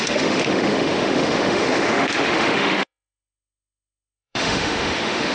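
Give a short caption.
Small surf washing and breaking on a sandy beach.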